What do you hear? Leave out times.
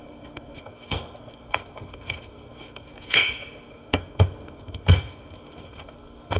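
Irregular sharp clicks and taps of plastic removal tools being pushed in between a plastic dishwasher detergent dispenser and the stainless steel door liner, about ten in all.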